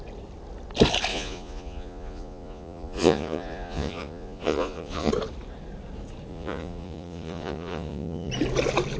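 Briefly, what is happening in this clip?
A hooked smallmouth bass thrashing and splashing at the surface right beside a plastic kayak hull, with irregular sharp splashes and water sloshing against the boat.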